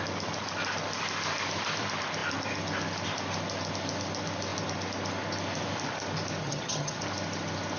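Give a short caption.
Grooming shears snipping through a poodle's curly coat.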